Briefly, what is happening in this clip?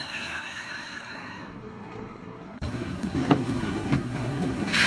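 A handheld circular saw cutting through a long wooden plank, its whine falling in pitch as the cut ends and the blade spins down.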